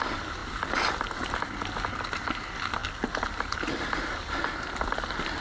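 Full-suspension mountain bike (Orbea Occam) rolling over rough trail: tyre noise and many irregular sharp clicks and rattles from the bike over a steady low rumble.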